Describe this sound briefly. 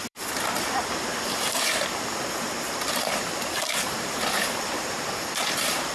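A series of about six short, sharp scrapes, unevenly spaced, over a steady background hiss.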